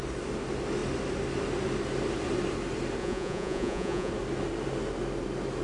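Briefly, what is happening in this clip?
Konstal 13N tram standing at a stop with its doors open, its onboard electrical equipment giving a steady hum with a low tone and a higher one.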